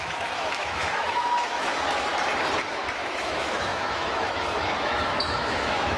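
Footsteps of a group of dancers walking onto a hard sports-hall floor, over the chatter of a crowd.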